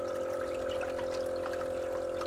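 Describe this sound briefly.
Julabo ED immersion circulator running: its circulation pump motor gives a steady hum while stirring the water bath, with a light trickling and churning of water.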